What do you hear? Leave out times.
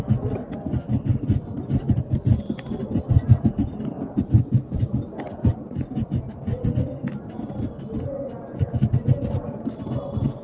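Green hog plums peeled against a fixed boti blade.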